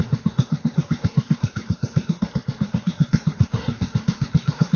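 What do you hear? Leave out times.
Longtail boat engine running steadily with the boat under way, a rapid, even putter.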